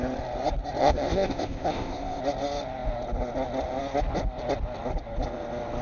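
Small off-road engine revving up and down repeatedly as the vehicle is ridden hard over dirt, with wind buffeting the microphone.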